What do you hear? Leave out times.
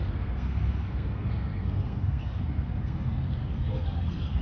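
Outdoor city-park ambience.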